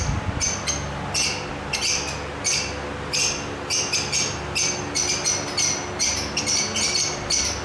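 Lovebirds giving short, sharp chirping calls, a couple a second at first and coming thicker and faster in the second half.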